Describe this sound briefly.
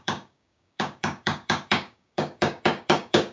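Mallet tapping a hand-cut dovetail joint of a wooden box together.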